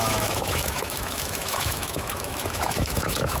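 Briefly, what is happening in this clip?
Fast creek water rushing and splashing around a landing net dipped in the current, with irregular wet knocks and slaps as fish flap in the net over the basket.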